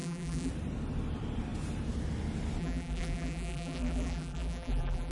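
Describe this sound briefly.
Steady low rumble of a car's engine and tyres on the road, heard from inside the cabin while driving.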